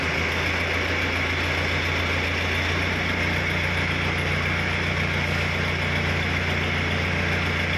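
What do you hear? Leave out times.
Diesel engine of an ACE FX150 pick-and-carry hydraulic crane running steadily while its boom lifts a steel crane girder, the pitch shifting slightly a couple of times.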